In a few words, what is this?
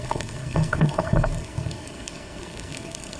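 underwater ambience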